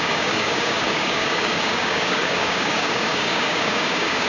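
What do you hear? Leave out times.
Steady rush of a waterfall, falling water pouring onto rocks in an even, unbroken noise.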